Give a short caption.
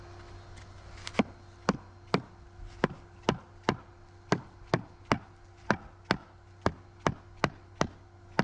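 Red rubber mallet repeatedly tapping a marble paver down into its bed.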